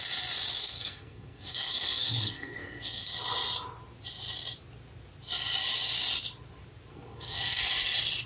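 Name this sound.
straight razor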